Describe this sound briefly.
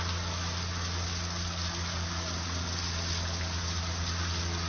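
Garden hose spray nozzle blasting water onto a fish-cleaning table.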